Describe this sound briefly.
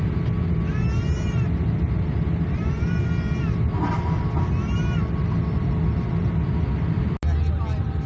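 Steady low roar of a Boeing 787 Dreamliner's cabin in flight.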